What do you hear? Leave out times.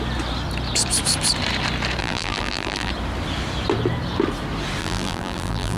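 Short rustles and clicks from a plastic food container being handled.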